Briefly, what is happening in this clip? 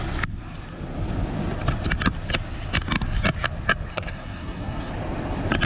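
Semi-truck engine running as the tractor pulls forward to draw out a telescopic trailer's extension.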